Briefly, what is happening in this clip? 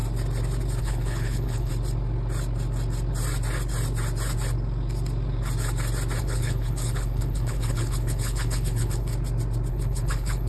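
Flat paintbrush dragging acrylic paint across canvas: many quick, light scratching and rubbing strokes of the bristles, over a steady low hum.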